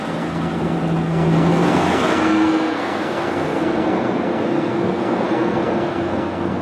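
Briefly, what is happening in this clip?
Class 150 diesel multiple unit running into a station and standing at the platform, its underfloor diesel engines droning steadily.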